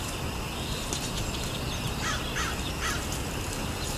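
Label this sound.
corvid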